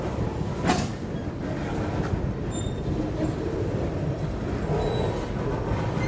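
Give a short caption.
Freight cars of a slow-moving CSX train rolling past over the crossing: a steady rumble of steel wheels on the rails.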